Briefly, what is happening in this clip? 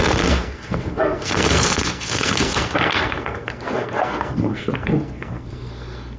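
A deck of tarot cards being shuffled by hand.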